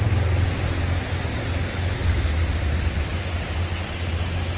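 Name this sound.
motorcycle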